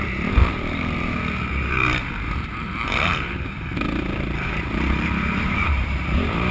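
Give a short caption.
Dirt bike engine revving up and down, with pitch rising and falling. It is heard from a helmet-mounted camera as the bike rides a motocross track.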